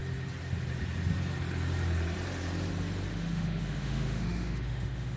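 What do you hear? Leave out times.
A motor vehicle's engine passing by.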